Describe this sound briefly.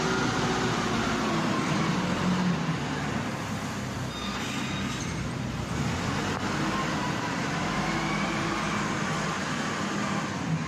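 Fort 33 compact wheel loader at work, its engine pitch repeatedly rising and falling as it drives and works the bucket.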